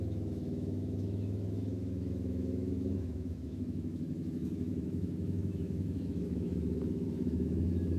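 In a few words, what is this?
cat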